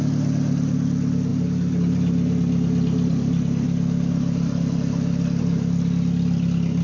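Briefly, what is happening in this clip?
1990 Geo Prizm's 1.6-litre four-cylinder engine idling steadily.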